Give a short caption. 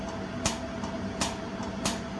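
Pulsed jewelry laser welder firing on metal plates.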